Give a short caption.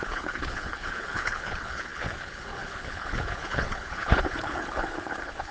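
Dirt bike engine running at low revs on a rough downhill trail, with irregular knocks and clatters from the bike jolting over bumps and rocks, a few of them sharp.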